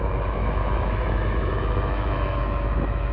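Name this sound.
paramotor trike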